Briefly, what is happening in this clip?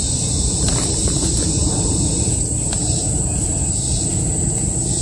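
Insects calling in a steady high drone with a regular pulsing above it, over scattered crackles and rustles of dry leaves and twigs as a scale RC crawler truck drives across the forest floor.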